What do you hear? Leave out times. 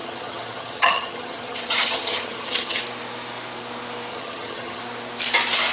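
A spatula scraping and clinking against a baking sheet as crusted fish fillets are lifted off it. It comes as several short scrapes.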